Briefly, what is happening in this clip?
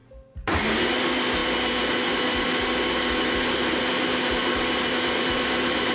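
Ninja Professional personal blender blending milk with soaked almonds and grated white chocolate.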